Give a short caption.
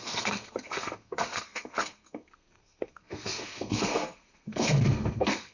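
Chopsticks clicking and tapping against a small plastic food tub, with eating sounds.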